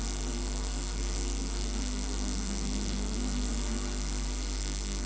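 Steady electrical mains hum with a constant hiss underneath, unchanging throughout.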